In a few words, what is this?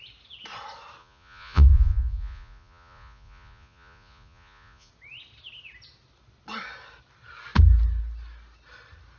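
rock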